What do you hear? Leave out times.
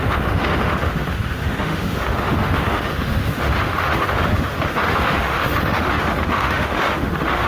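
Wind buffeting the microphone of a moving vehicle, with road noise underneath.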